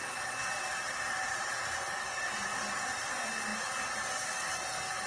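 Upright vacuum cleaner running steadily, played back from an old camcorder recording through a laptop's speakers, so it comes through as an even hiss.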